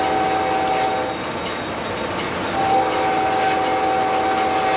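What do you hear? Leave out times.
Amtrak P40 locomotive's air horn, heard from inside the cab over the locomotive's running noise.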